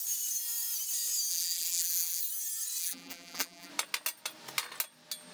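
Angle grinder cutting through steel box tubing: a steady high whine and hiss that cuts off abruptly about two and a half seconds in. Then a quick series of sharp metallic clanks and knocks as the cut-free steel frame is handled and lifted apart.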